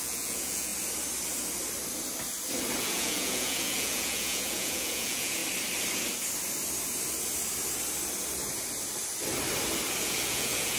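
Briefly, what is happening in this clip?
Sapphire Scientific 870 truckmount carpet-cleaning wand running: a loud, continuous rush of vacuum suction and spray hiss as the wand is drawn across the carpet.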